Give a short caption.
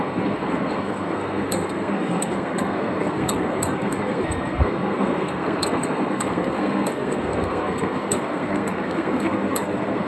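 Knitting needles clicking lightly and irregularly as stitches are worked by hand, over a steady background hiss, with a few soft knocks from handling.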